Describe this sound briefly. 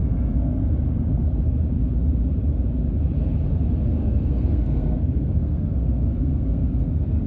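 Cabin noise of a Sakura-service Shinkansen (N700-series) running at speed: a steady low rumble of running gear and air.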